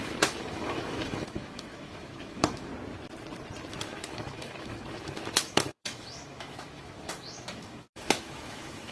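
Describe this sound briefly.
Tilapia simmering in coconut milk in a pan: a steady bubbling hiss with occasional sharp pops, breaking off for an instant several times.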